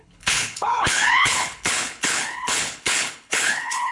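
A toy cap gun going off with a sharp crack about half a second in, followed by a run of short, sharp, high-pitched calls, about two a second, each rising and falling in pitch.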